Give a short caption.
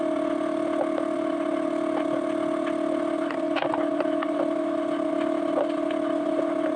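A steady machine hum with two even tones, under scattered light clinks and taps of metal as a router bit and its collet are handled and tightened with a small wrench.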